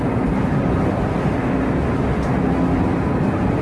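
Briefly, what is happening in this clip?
Running machinery in a tanker's engine room, with the large main diesel engine close by: a loud, unbroken mechanical din.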